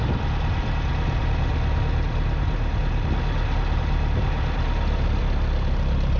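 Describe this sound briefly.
1961 Massey Ferguson 35's 2.3-litre four-cylinder diesel engine running steadily while the tractor pulls a two-furrow mounted plough through the soil.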